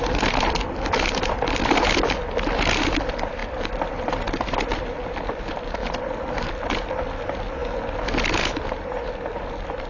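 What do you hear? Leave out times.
Mountain bike rolling over a dirt trail: a steady tyre-and-drivetrain noise with frequent clicks and rattles as the bike and its handlebar-mounted camera jolt over bumps.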